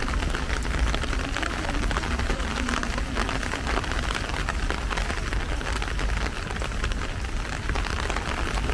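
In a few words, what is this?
rain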